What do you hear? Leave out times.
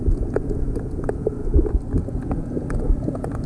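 Underwater sound picked up by a camera held by a snorkeler: a steady muffled low rumble with many small clicks and crackles scattered through it.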